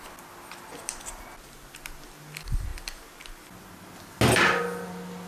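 Light handling clicks and a dull thump, then a sharp metallic knock that rings on and fades over a second or so, as a spoked bicycle wheel with a disc brake rotor is knocked while being handled.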